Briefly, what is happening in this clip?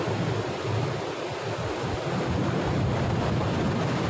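Sea surf washing against the rocks below a cliff, a steady rushing noise, with wind rumbling on the microphone.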